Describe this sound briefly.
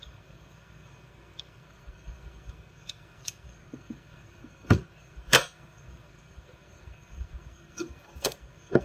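Screwdriver and plastic plug parts being handled on a workbench while a generator cord plug is wired: scattered small clicks, taps and rubs.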